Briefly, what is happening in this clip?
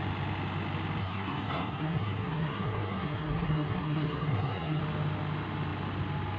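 Massey Ferguson tractor's diesel engine running steadily as it pulls a trolley loaded with sand.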